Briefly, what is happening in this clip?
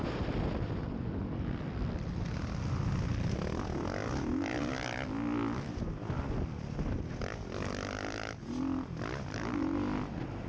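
Dirt bike engine revving hard and repeatedly, its pitch climbing and falling again and again as the rider accelerates, shifts and backs off, with wind rushing over the microphone.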